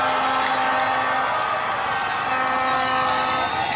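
A rally crowd cheering, with two long horn blasts of several steady tones, one near the start and another past the middle.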